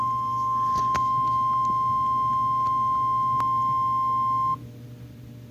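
Emergency alert warning tone: a single steady pitch near 1 kHz, which cuts off abruptly about four and a half seconds in. It is the alarm that signals a flash flood warning is about to be broadcast.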